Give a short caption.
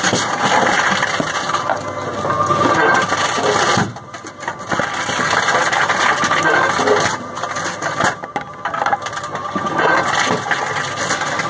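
Reverse vending machine taking in plastic deposit bottles one after another. Each bottle clatters and rattles on the motor-driven rollers.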